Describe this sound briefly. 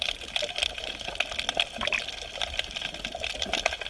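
Underwater ambience picked up by a submerged camera: a continuous dense crackle of small clicks over a steady hiss.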